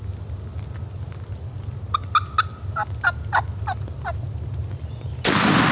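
A wild turkey gobbler gobbles, a rolling string of quick notes, then about five and a half seconds in a shotgun fires a single loud blast that rings on and fades slowly.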